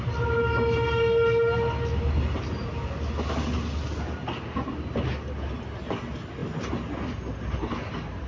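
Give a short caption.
Passenger train carriages rolling past close by: a steady rumble with wheels clacking over the rail joints.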